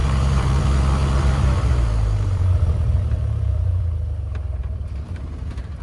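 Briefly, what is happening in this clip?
Cessna 182's piston engine running, heard from inside the cockpit, with a steady low drone.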